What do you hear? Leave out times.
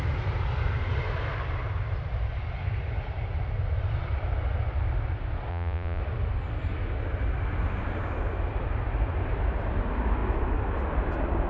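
Jet engines of a Jet2 Boeing 737-800 at takeoff thrust: a loud, steady rumble as the airliner passes close on its takeoff roll, its hiss dulling steadily as it rolls away and climbs out.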